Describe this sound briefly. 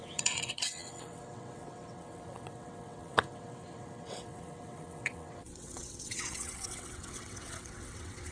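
A few sharp clicks and knocks as the metal lid and rubber seal of a rock-tumbler barrel are worked off, over a steady hum.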